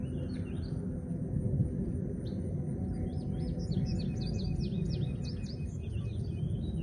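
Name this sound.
bird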